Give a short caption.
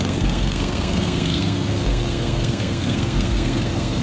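A steady, distant engine hum, with wind gusting and rumbling on the microphone.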